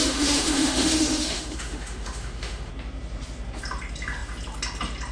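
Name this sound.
water tap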